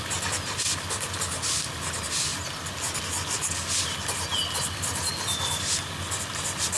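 Pencil scratching on notebook paper in quick, irregular strokes, over a low steady hum.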